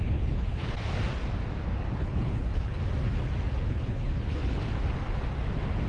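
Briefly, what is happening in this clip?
Surf washing onto a beach, with wind buffeting the microphone in a steady low rumble. The hiss of the waves swells louder a few times.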